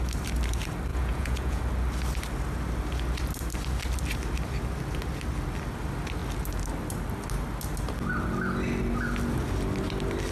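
Tape-covered paper crinkling and rustling as it is handled, with scattered sharp crackles and clicks throughout.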